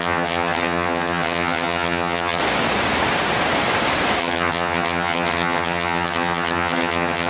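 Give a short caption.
Heavy tropical rain pouring onto floodwater, a loud, dense, steady hiss.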